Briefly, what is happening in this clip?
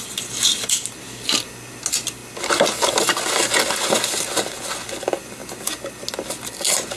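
White posterboard being folded and creased by hand into a box: irregular papery rustles, crinkles and light taps as the sides are pushed up and the corner flaps pressed together.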